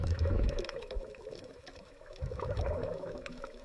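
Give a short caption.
Muffled underwater sound from a camera held below the surface: water sloshing and gurgling against it, with a few dull low thumps.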